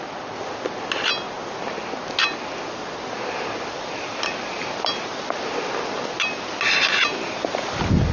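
Cutlery clinking against a metal pot of berries: about eight sharp, separate clinks, some ringing briefly, with a quick rattle of clinks near the end.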